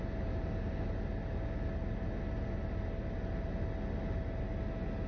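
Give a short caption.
Steady cabin noise of an aircraft in flight: a deep engine drone and rushing air with a constant high whine over it.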